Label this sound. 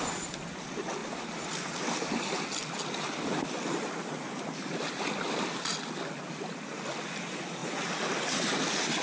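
ocean surf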